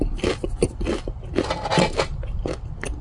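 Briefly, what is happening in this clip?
Soft pretzel being picked up and pulled apart by hand: a run of small, irregular crackles and soft crunches from the crust as it tears.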